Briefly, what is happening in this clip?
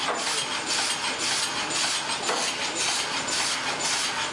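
Old sawmill machinery running.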